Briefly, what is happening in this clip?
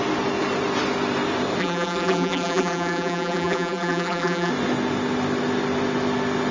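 A 1000 mm automatic knife grinding machine running steadily: an even motor hum with a few held tones over a continuous rushing noise.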